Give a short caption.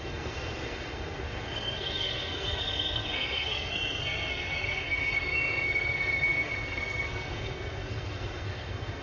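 Double-stack intermodal freight train of well cars rolling past: a steady rumble of wheels on rail.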